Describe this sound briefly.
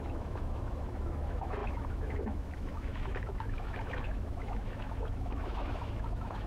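Small waves of a calm sea lapping at the shore in soft, irregular splashes, over a steady low rumble.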